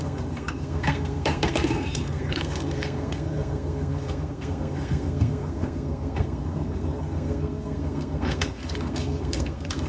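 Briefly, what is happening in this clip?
Scattered small clicks and taps from spice shakers being opened and shaken and from ground meat being worked in a frying pan, over a steady low hum.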